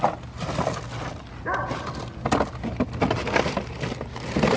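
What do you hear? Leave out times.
Irregular knocks, clicks and clatter in a small room, with a steady low hum underneath.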